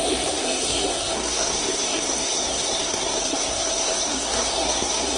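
Kärcher K3 Follow Me electric pressure washer running at full pressure, its motor and pump whining steadily under the hiss of the water jet striking a bicycle. A higher whine joins about one and a half seconds in.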